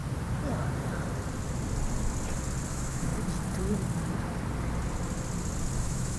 Chem. des Tigneux, Chindrieux, France - Dans l'herbe.
Période de sécheresse l'herbe rase est comme du foin il reste quelques criquets, les bruits de la vallée en arrière plan, le clocher de Chindrieux sonne 18h passage d'un avion de tourisme.